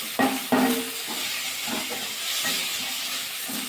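Sliced onions sizzling steadily in hot mustard oil in a kadai, being lightly fried. A wooden spatula stirs them, knocking and scraping against the pan several times, the two loudest knocks within the first second.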